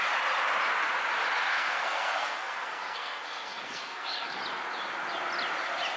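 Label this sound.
birds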